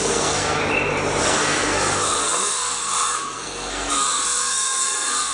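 Rasping, scraping tool noise, like filing or sanding. It runs steadily, then breaks into two long passes in the second half.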